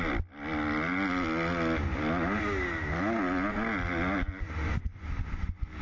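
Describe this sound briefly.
Single-cylinder four-stroke engine of a 2013 Kawasaki KX250F motocross bike, heard from a camera on the bike, revving up and falling back over and over as it is ridden hard, with a heavy low wind rumble on the microphone.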